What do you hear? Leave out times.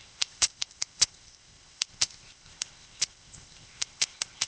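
Computer mouse clicking many times, sharp single clicks coming irregularly and in quick runs, over a faint steady low hum.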